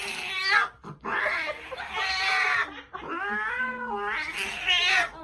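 Tabby cat yowling in protest while held and restrained: about four long, drawn-out yowls that waver in pitch, with short breaks between them, the last one ending shortly before the end.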